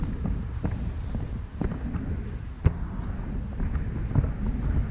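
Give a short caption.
Footsteps of someone walking across grass with the camera in hand, with handling bumps and a low rumble on the microphone.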